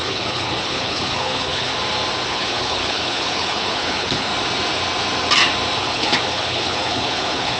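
Steady whir of server-room cooling fans and air handling, with a few sharp clicks and knocks as a Lenovo ThinkCentre M715q Tiny's plastic front bezel and metal chassis are taken apart; the strongest knock comes about five seconds in.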